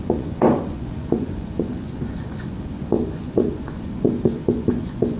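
Dry-erase marker writing on a whiteboard: a string of short, irregular strokes and taps of the marker tip, the sharpest a little over half a second in.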